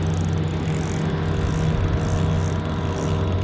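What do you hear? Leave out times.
An engine running steadily with a low, even hum.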